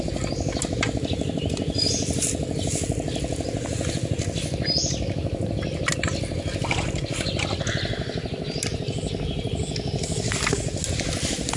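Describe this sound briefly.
Scattered light clicks and taps of bamboo fishing rods being handled and tied, over a steady low hum.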